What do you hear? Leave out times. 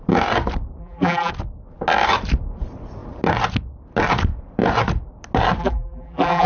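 Hands squishing and kneading a sticky metallic slime, a run of irregular squishes.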